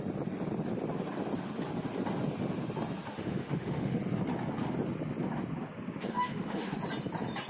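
Hyundai crawler excavator's diesel engine running steadily under load, with the bucket scraping and crunching into a heap of broken bitumen slabs. About six seconds in come a string of sharp clattering knocks as pieces of asphalt strike each other and the steel bucket.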